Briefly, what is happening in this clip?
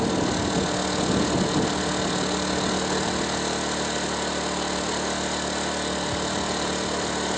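Champion 2000-watt inverter generator's single-cylinder four-stroke engine running steadily at full speed, econo mode off.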